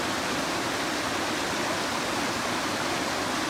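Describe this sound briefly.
River water spilling over an inflatable rubber weir and churning into white water below it.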